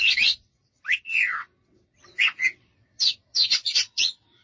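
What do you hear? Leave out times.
Oriental magpie-robin singing a long series of short, loud phrases, with clear rising and falling whistles mixed with harsh chattering notes and brief pauses between phrases.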